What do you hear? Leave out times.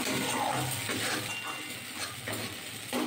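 Metal spatula scraping and knocking against a metal kadai as thick spice paste is stirred and fried down: faint, irregular scrapes and clicks.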